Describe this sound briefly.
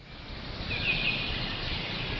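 Woodland birds singing, many short chirps and trills, over the steady hiss of a trail camera's microphone.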